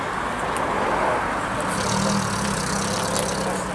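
Vintage saloon car's engine running as the car moves off slowly, its low engine note coming up about halfway through.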